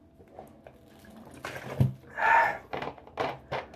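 After a quiet second or so, a knock, then a loud breathy exhale of disgust from a man eating mung bean sprouts, followed by a few short handling noises from a plastic soda bottle.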